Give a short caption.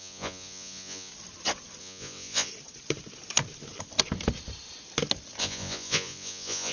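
Footsteps and handling knocks on wood: a person crossing a wooden deck and working the metal handle of a wooden chicken-coop door to open it.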